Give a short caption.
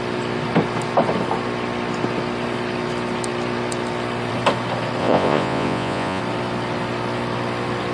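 Steady hum of aquarium equipment, several fixed tones held together.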